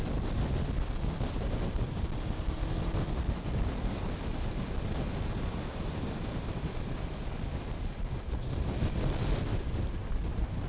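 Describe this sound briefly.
Wind blasting a camera microphone mounted low on a moving vehicle at road speed, mixed with tyre and road noise.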